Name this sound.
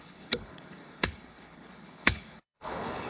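knock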